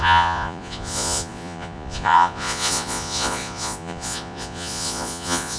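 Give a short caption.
Close-miked eating of a cooked sheep's head: irregular wet chewing, sucking and smacking as meat is bitten and pulled off the bones, with tearing of meat by hand.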